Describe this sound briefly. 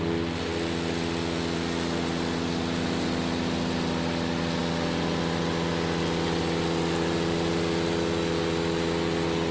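Ventrac 4500 compact tractor's engine running steadily at a constant speed while it mows with a front-mounted wide area mower deck.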